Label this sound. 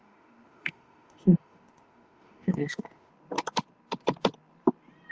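computer keyboard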